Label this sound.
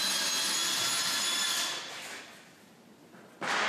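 power tool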